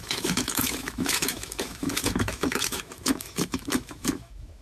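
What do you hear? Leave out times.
Hands kneading and pressing slime: dense crackling and popping from crunchy foam-bead slime, and crinkling from a slime covered in a metal foil sheet.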